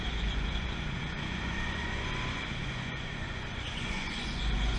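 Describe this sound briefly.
Indoor hire go-kart driven at speed, heard from a camera mounted on the kart: a steady drone from the kart with a strong low rumble and faint rising and falling pitch.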